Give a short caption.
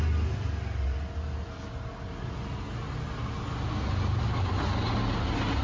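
Street traffic.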